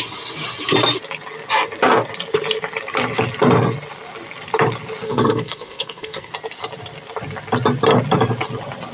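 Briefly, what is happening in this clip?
Corn fritters deep-frying in hot oil in an iron kadai: a faint sizzle with irregular crackles and pops.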